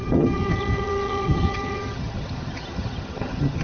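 Pitch pipe blown for one steady held note of about two seconds, giving a barbershop group its starting pitch. Wind rumbles on the microphone underneath.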